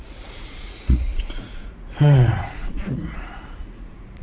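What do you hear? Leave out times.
A person's breath and throat sounds close to the microphone: a breathy intake.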